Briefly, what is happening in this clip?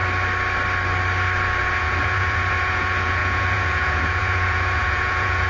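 Steady electrical hum and hiss with faint steady whining tones, like mains hum picked up by a recording setup.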